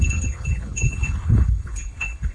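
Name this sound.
chime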